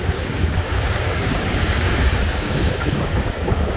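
Steady rush of wind and water aboard a cabin cruiser under way on the river, with low wind rumble buffeting the microphone.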